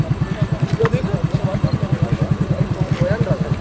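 A small engine idling with an even, fast throb, under the scattered voices of several people talking.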